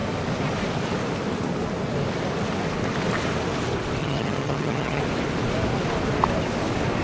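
Steady waterfront wash of a passing motor yacht: low engine rumble and moving water, with some wind on the microphone. There is a single short click about six seconds in.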